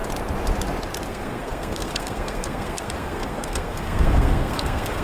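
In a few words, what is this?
fire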